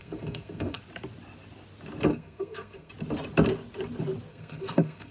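Handling noise: several light plastic clicks and knocks with cable rustling, as a USB cable is plugged into a VEX V5 robot brain and the brain is handled.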